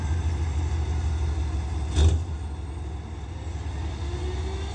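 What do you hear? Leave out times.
Diesel engine of a Hitachi diesel-electric locomotive running on a test start after a breakdown.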